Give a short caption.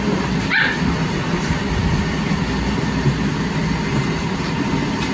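Puppies barking and yipping while play-fighting, a Rottweiler puppy among Staffordshire puppies.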